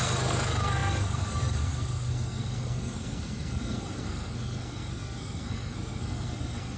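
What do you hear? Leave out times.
CSX freight train passing close by.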